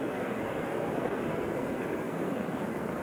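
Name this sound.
freight train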